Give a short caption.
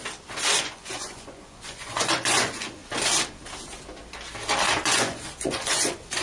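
Paper tearing: pages ripped one by one from a book and torn in half.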